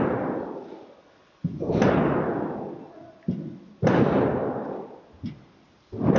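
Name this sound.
drum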